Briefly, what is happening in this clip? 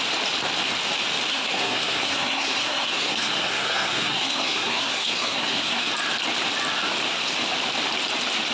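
Steady rain, an even hiss with occasional sharp drip ticks.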